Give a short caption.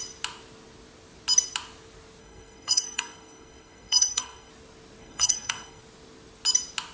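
ChipSHOUTER electromagnetic fault injector firing pulses through its 4 mm injection tip into an STM32 microcontroller.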